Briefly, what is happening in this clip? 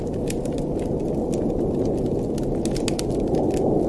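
Wood fire crackling in a fireplace.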